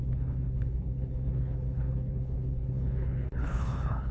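A steady low hum with a few steady pitched tones, and a brief rustle about three and a half seconds in.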